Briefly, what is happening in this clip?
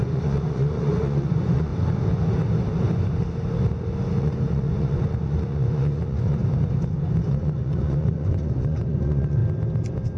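Cabin noise of an Airbus A319 taxiing, heard from a window seat over the wing: a steady, heavy rumble of the jet engines.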